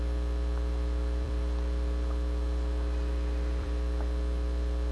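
Steady electrical mains hum in the sound system: a low buzz with fainter steady tones above it and light hiss, with a couple of very faint ticks.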